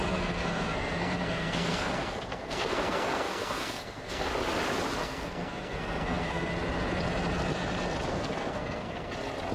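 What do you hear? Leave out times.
Volcon Grunt electric off-road motorcycle riding along a dirt trail.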